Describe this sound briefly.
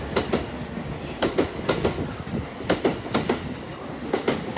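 JR East E233 series 3000 and E231 series 1000 electric commuter trains pulling out of the station and accelerating. The traction motor whine rises in pitch, and the wheels clatter over rail joints.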